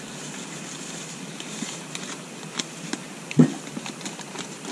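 A few faint clicks of handling over a quiet steady hiss, with one sharp knock about three and a half seconds in.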